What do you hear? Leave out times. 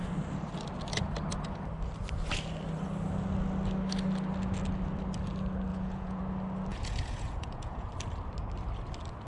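Wind buffeting the microphone throughout as a constant low rumble.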